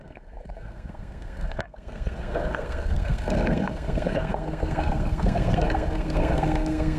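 Water bubbling and gurgling, as heard under water, fading in from silence and growing steadily louder. A low steady note joins about four seconds in.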